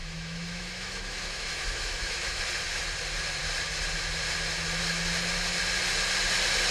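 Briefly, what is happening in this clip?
Porsche 911 (996) flat-six engine pulling hard.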